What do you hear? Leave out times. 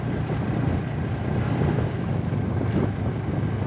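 Motorcycle engine running steadily while riding.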